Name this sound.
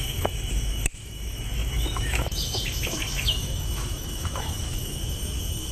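water pouring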